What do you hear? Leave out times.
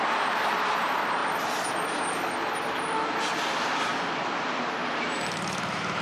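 Busy highway traffic: semi-trucks and cars passing, with diesel engines and tyre noise going on continuously.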